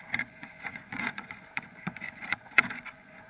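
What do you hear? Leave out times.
Underwater sound through a GoPro's waterproof housing inside a crab pot.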